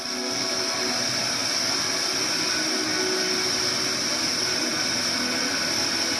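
Steady FM static hiss from a Marantz ST-50 tuner on 94.9 MHz, with faint traces of a distant station's audio showing through the noise: the sign of a very weak signal from a transmitter far beyond normal range.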